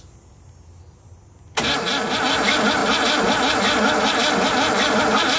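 Rambler American engine being cranked over by its starter motor in steady rhythmic pulses without catching. It starts abruptly about two seconds in and stops suddenly near the end.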